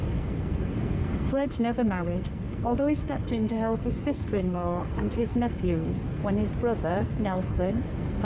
Royal Albert Dr, Scarborough, UK - freddie gilroy and the belsen stragglers ...
freddie gilroy and the belsen stragglers ... on the north bay promenade at Scarborough is possibly a three times size of an old man looking out to sea ... he sits cradling a walking stick sat on an equally impressive seat ... many people stop to read the information board ... so that is what we did ... about 3:20 we get dumped on by a large wave hitting the sea wall ...
4 September 2015